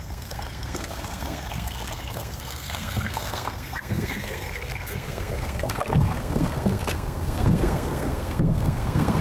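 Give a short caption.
Kayak paddling on a calm river: paddle blades dipping and splashing beside the hull, with wind rumbling on the microphone.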